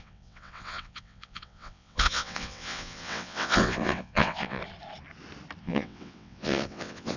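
Scraping and crunching handling noise as the camera is moved and set down on snow-covered ice, in irregular bursts with a few sharp knocks.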